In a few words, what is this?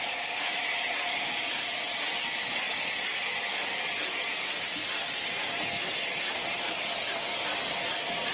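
steam locomotive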